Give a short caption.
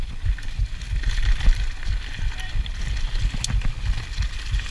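Mountain bike descending a rutted dirt trail: a steady, uneven rumble of tyres, frame rattle and wind on the camera's microphone.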